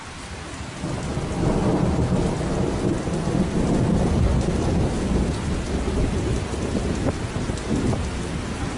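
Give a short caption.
Heavy rain pouring down with low rolling thunder that swells and fades.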